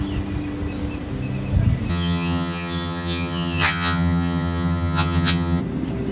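ASG Schofield 6-inch CO2 airsoft revolver firing a single sharp shot about three and a half seconds in, a full-power shot that the chronograph clocks at about 530 fps. Two fainter clicks follow about a second and a half later.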